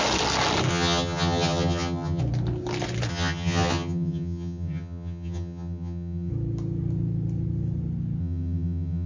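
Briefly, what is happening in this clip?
Ashford drum carder being hand-cranked.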